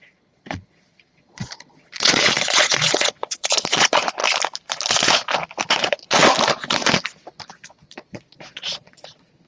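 A foil Panini Prizm basketball card pack torn open by hand, its wrapper crinkling and tearing loudly for about five seconds, with a few small clicks and rustles of handling before and after.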